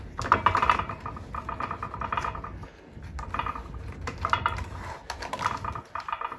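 Stitching thread being drawn through the leather welt and insole in about six short pulls, each a quick run of fine ticks lasting under a second.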